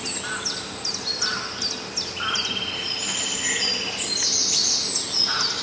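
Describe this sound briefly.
Several wild birds chirping and calling over one another, short high notes and trills repeating throughout.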